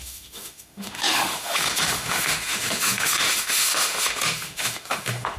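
Dollar bills and a paper envelope rustling and crinkling as the bills are pushed into the envelope: a run of small crackles and taps starting about a second in.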